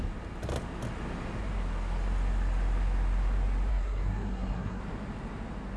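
Heavy car door shutting with a solid knock, then the 6.9-litre naturally aspirated V8 of a 1980 Mercedes W116 S-Class running, its low rumble swelling for a couple of seconds and then easing off.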